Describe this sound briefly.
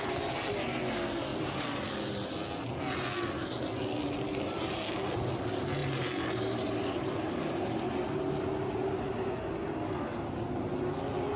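A pack of stock cars racing around a short oval, the engine sound rising and falling as cars pass in front.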